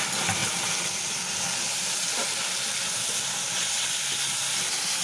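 Chopped vegetables sizzling in hot oil in a metal wok, a steady hiss, while a metal spatula stirs them, with a couple of light scrapes about a half and two and a half seconds in.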